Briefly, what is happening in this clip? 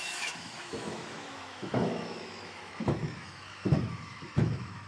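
A corded Milwaukee circular saw crosscutting small branches for firewood, over and over. Each time the motor spins up.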